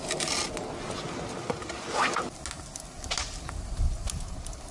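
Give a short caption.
Small wood fire of kindling crackling inside a clay pizza oven.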